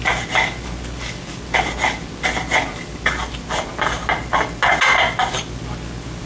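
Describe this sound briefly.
Tablet being crushed in a handheld pill crusher: irregular clicks, scrapes and grinding in short spurts.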